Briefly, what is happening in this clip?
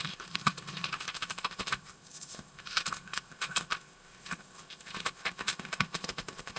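Irregular small clicks, taps and rustles of hand assembly: screws, a hex key and cables being handled against a laser engraver's metal frame and module.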